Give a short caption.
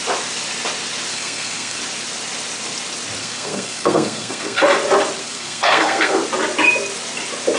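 Food sizzling in a frying pan on the stove, a steady hiss throughout.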